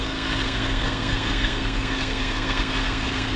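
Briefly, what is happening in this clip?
Motorcycle engine running at cruising speed, its note dipping and climbing back a few times as the throttle changes. Wind rumbles on the microphone at road speed.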